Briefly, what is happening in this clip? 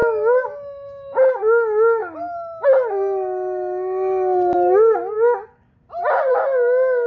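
Alaskan Malamute howling in long, wavering phrases, with a girl howling along at a different pitch.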